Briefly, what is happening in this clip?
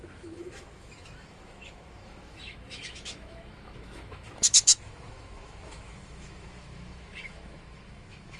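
Budgerigars chirping in short scattered bursts.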